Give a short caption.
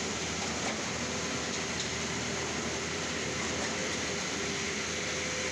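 Luton JBS40-10-84R trailer-mounted concrete mixer pump running: a loud, steady mechanical din with a faint steady tone underneath.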